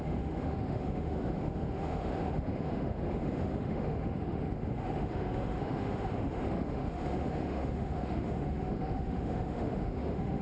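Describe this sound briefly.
Motorcycle riding at steady road speed, heard from a camera mounted on the bike: a continuous mix of engine, tyre and wind noise with a faint steady whine underneath.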